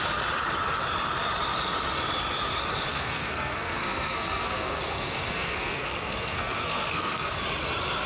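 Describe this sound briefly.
Model freight train running on a layout: a steady mechanical drone from the locomotives' motors and the wheels on the track, with slowly wavering higher tones.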